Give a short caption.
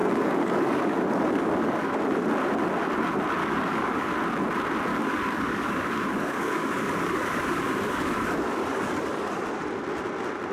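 Jet noise from the two CFM56-7 turbofans of a Boeing C-40C Clipper (military 737-700) climbing away overhead at high power.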